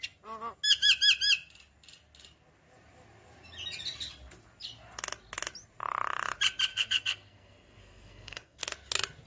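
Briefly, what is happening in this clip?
Javan myna singing.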